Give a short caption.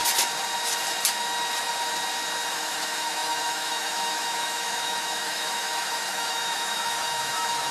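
Steady electrical machine hum and whine, with a few light clicks and taps.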